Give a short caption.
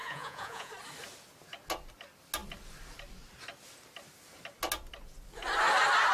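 Studio audience laughing in two swells.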